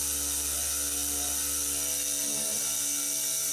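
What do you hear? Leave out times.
Five-axis CNC router's 12 kW water-cooled spindle running while its tool cuts a stone block under coolant spray: a loud, steady machining whine with a high hiss.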